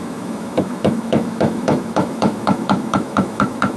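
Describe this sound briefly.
Hammer striking a screwdriver used as a punch on a differential clamped in a vise.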